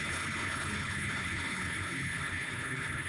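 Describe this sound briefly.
Ski-Doo snowmobile engine running steadily under way, with track and wind noise.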